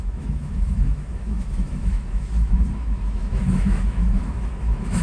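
Utrecht's oldest-type sneltram, an articulated SIG light-rail tram, running along the track, heard from inside the passenger cabin: a steady low rumble of wheels and running gear with a faint steady whine, and two short louder noises, the second and stronger one near the end.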